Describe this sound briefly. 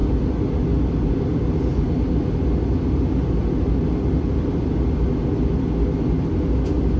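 Steady low rumble of cabin noise inside an Airbus A321 airliner, from its engines and airflow, with a few faint ticks.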